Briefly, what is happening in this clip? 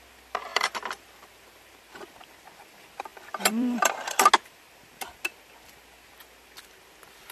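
Metal spoon and chopsticks clinking and scraping against a clear food container of rice.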